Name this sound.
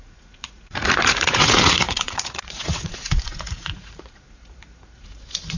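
spatula, plastic bag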